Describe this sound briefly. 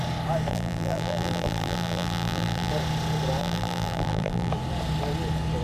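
Steady low hum of an engine running at idle, with faint voices chattering in the background.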